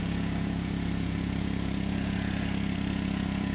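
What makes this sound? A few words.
garden tractor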